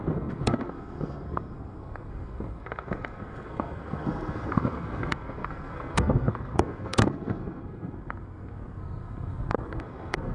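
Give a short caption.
Distant aerial fireworks going off: about a dozen sharp bangs at irregular intervals, each with a short echoing tail, over a steady low background rumble.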